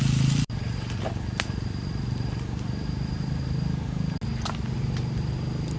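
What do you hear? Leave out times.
Outdoor fire ambience with a steady low hum, a few sharp clicks and faint crackling, as a banana-leaf packet is handled on a stone slab and set onto glowing charcoal.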